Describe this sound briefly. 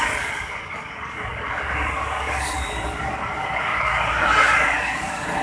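Roadside ambience: traffic noise swelling and fading as vehicles pass, with birds chirping. Two short high-pitched sounds stand out.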